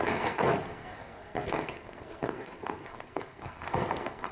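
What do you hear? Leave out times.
Cardboard box being handled and opened: scattered scrapes, rustles and knocks of the packaging as its taped end is worked open.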